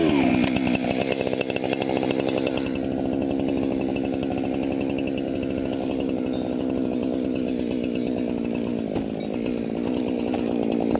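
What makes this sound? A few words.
chainsaw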